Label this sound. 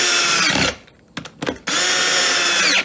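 power drill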